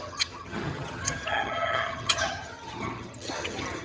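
A rooster crowing once, a single drawn-out call of about a second and a half, with a few sharp clicks around it.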